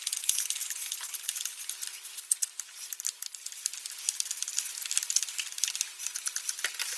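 Screwdriver backing small screws out of a twist-throttle housing clamp: a continuous run of light, rapid metallic clicks and scrapes, with a faint steady hum underneath.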